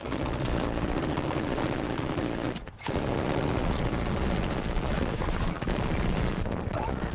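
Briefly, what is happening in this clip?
Battlefield gunfire: sustained automatic weapon fire.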